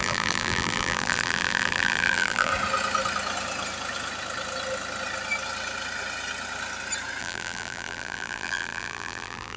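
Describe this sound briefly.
Massey Ferguson 260 tractor's diesel engine running under load as it pulls a potato planter through damp soil, labouring as the wheels slip.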